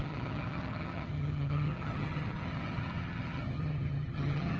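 Engine of a small tracked rice-hauling cart loaded with rice sacks, running hard as it is bogged down in mud, its pitch sagging and climbing back a couple of times.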